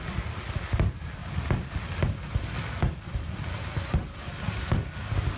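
Aerial firework shells bursting: about eight sharp bangs at irregular intervals, roughly one a second, over a continuous low rumble.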